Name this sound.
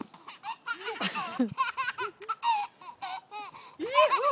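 child laughter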